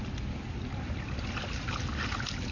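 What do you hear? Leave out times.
Shallow muddy ditch water trickling and splashing, with crackling rustles of grass and weeds being handled, over a steady low rumble.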